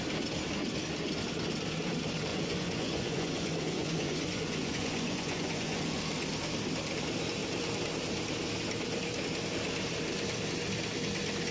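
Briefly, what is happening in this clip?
Old 22 HP diesel oil engine running and driving machinery through long flat belts and pulleys, a fast, even beat.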